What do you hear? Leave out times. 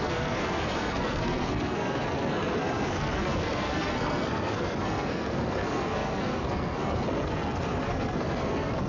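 Steady wind rush buffeting the microphone of a phone filming from a moving vehicle in street traffic, mixed with road noise.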